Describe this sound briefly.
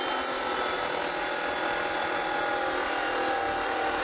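Ridgid 14-inch abrasive cutoff saw with a composition wheel grinding through 1-1/2-inch square metal tubing with a 3/16-inch wall. A loud, steady grinding whine of the wheel under load.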